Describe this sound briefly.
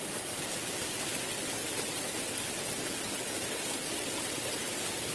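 Steady rush of flowing water, an even unbroken hiss with no let-up.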